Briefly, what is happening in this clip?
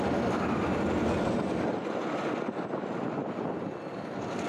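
Diesel-hauled grain trains running past: locomotive engine rumble and the steady rolling noise of wagons on the rails.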